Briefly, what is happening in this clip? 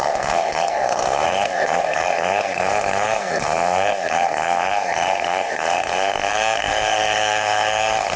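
Stihl 070 two-stroke chainsaw running under load as it cuts into the trunk of a standing tree. Its pitch wavers up and down as the chain bites.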